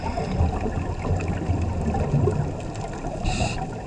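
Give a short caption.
Underwater scuba breathing.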